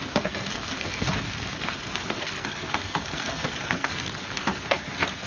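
Hail and heavy rain pelting down: a dense, steady hiss of falling rain broken by many sharp, separate knocks of hailstones striking.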